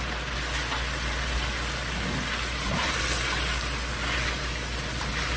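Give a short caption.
Greens and turnips sizzling steadily in a wok in a reduced soy and brown-sugar glaze, with little liquid left.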